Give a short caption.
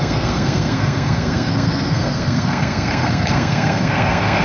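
Steady street traffic.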